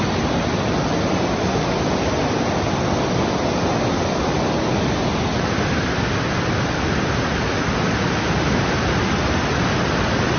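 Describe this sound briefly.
Fast-flowing river water rushing steadily, with whitewater along the rocky bank.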